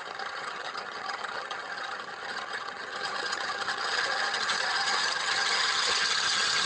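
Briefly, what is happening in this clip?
Small DC electric motor driving a metal construction-kit gearbox with a red plastic gear wheel.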